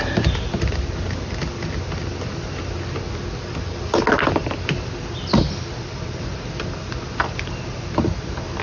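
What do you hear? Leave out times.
Scattered clicks and knocks of a screwdriver and metal parts being handled on a boat's shift/throttle control box while a control cable end is unfastened.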